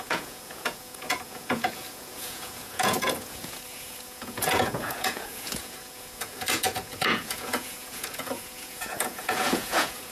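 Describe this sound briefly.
Wooden chair back parts, the bow and spindles, knocking and clicking against each other as they are worked by hand into glued mortises: irregular light knocks and taps.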